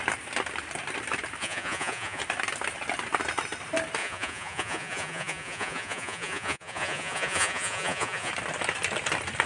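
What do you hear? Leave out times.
Crab shells being cut and pulled apart on a boti blade: many small irregular clicks and crackles over a steady hiss, with two short breaks.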